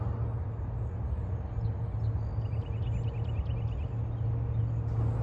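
Outdoor background noise: a steady low hum, with a short, faint run of quick high ticks about halfway through.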